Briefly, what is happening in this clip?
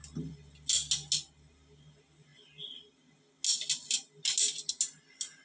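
Pieces of raw fish dropped by hand into a pot of broth, making short, sharp splashes.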